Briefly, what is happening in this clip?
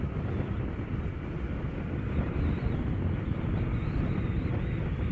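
Wind rushing over the microphone of a moving motorcycle.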